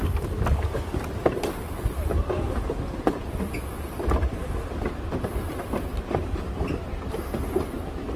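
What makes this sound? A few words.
footsteps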